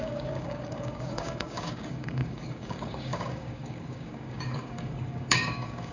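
A metal spoon stirring and scraping thick semolina halwa in a steel pot, with small clinks of the spoon against the pot and one sharper clink about five seconds in.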